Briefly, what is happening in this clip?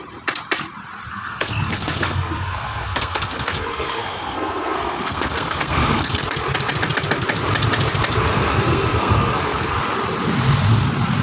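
Pneumatic staple gun shooting staples into sofa upholstery fabric.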